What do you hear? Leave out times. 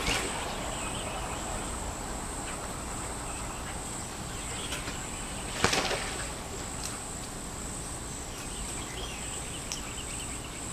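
Insects trilling in a steady, high-pitched, pulsing chorus, with scattered faint bird chirps.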